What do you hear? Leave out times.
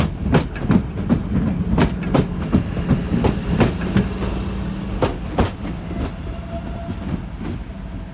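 HÉV suburban electric train passing close by. A low running hum swells.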